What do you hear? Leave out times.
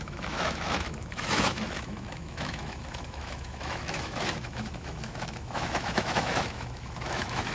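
Sand being scooped and poured into a seed bag used as a sandbag.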